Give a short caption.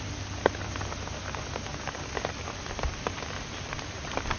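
Steady high drone of insects in roadside forest, with scattered small snaps and rustles of vegetation as a wild Asian elephant feeds.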